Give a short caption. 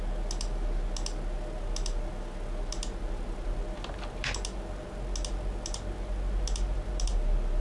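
Computer mouse buttons and keyboard keys clicking.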